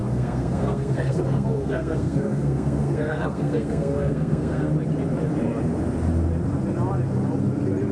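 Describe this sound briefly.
Vintage museum subway train running along the track, a steady low motor hum heard from on board, under the indistinct chatter of riders.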